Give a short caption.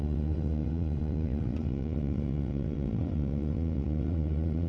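A passenger airplane's engines heard from inside the cabin: a loud, steady low rumble with several steady humming tones over it.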